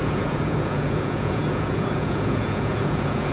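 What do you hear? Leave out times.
Steady engine and road noise of a moving car, heard from inside the cabin, with a constant low hum.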